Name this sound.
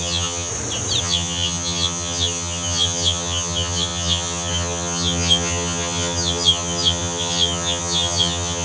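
chick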